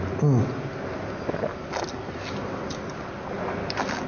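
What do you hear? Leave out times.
Mouth noises of red wine being tasted: scattered wet lip smacks and tongue clicks.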